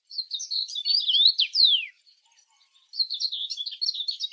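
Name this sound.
birds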